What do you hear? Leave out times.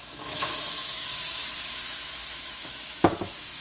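Black currants pouring out of a glass jug into a stainless steel pot, a steady rattling patter of many small berries landing on the metal.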